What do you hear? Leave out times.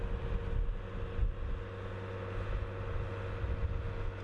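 Fiat 1500 tractor's engine running steadily under load while pulling a four-furrow plough through the soil.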